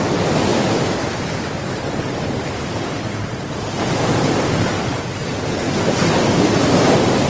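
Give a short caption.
Sea surf.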